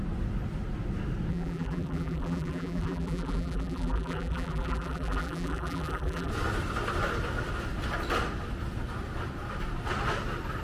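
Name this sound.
street ambience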